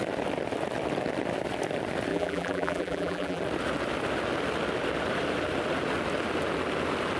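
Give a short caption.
Heavy rain pouring onto pavement and roads, a loud, steady hiss.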